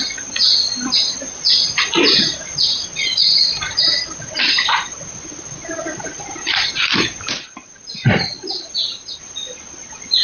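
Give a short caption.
Steady high-pitched drone of insects along a tropical riverbank.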